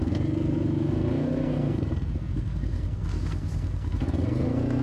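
Side-by-side UTV engine running under load, revved up and back down twice: once over the first two seconds and again near the end.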